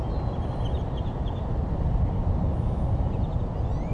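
Outdoor ambience: a steady low rumble with faint, short bird chirps about half a second in and again near the end.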